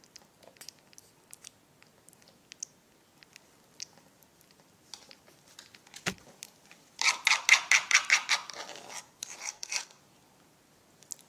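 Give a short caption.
Baby monkey licking and chewing food from a foil-lidded cup: a run of small, wet clicking mouth sounds.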